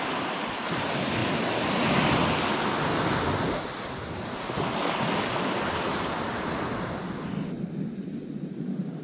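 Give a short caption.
Small waves breaking and washing up a sand-and-shingle shore.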